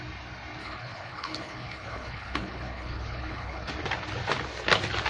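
Crinkling of a foil-lined snack bag of fruit crisps being handled: a few separate clicks at first, then a dense run of sharp crackles from about four seconds in.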